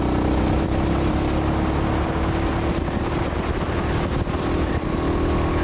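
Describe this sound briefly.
Go-kart engine running at racing speed, its pitch rising and falling again and again as the throttle is worked through corners and straights.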